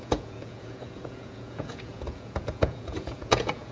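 Hard plastic clicks and knocks from hands handling the LAB-BOX film developing tank and lifting off its lid: one sharp click about a third of a second in, then several more spread through the second half.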